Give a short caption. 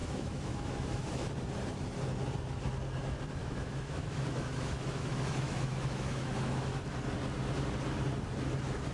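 Small motorboat running at steady speed, its engine a steady low drone under wind buffeting the microphone and water rushing past the hull.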